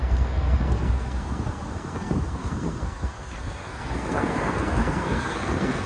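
Wind buffeting the phone's microphone, heaviest in the first second or so, over the hiss of road traffic that swells towards the end.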